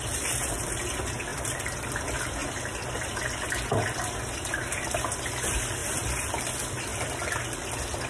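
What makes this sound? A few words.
frying food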